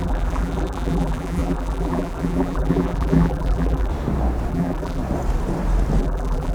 Lithuania, Utena, in a yard
a yard between two buildings. passengers, street ambience, some sound installation above